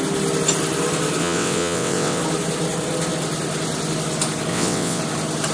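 Truck engine idling steadily, with a few faint metallic clicks over it.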